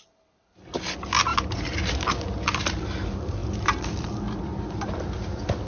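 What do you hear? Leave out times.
A single click.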